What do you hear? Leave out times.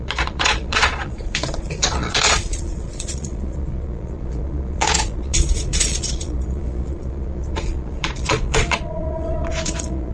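Computer keyboard keys clicking and clacking in irregular clusters rather than a steady typing rhythm, with a few sharper, louder clacks along the way.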